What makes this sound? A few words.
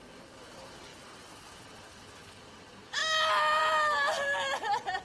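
woman crying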